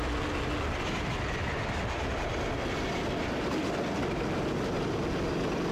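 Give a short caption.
Rental racing kart's engine running loud and steady on track, its pitch dipping and rising a little as the throttle changes, over a heavy low rumble.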